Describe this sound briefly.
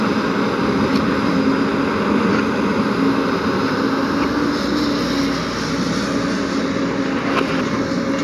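JCB tracked excavator's diesel engine running steadily under load through a dig-swing-dump cycle.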